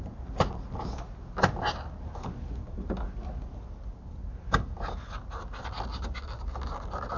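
A plastic trim tool scraping and rubbing along car interior trim as a microphone cable is tucked in behind the cant-rail trim, with a few sharp clicks, one about half a second in, one about one and a half seconds in, and the loudest about four and a half seconds in.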